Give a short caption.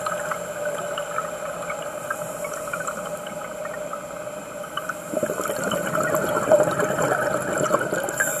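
Scuba diver breathing through a regulator underwater.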